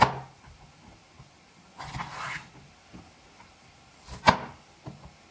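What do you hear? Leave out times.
Scattered knife knocks on a cutting board as peppers are cut open and their seeds removed.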